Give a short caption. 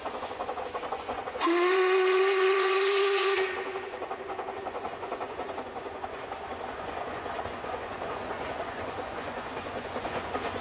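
A steam locomotive working.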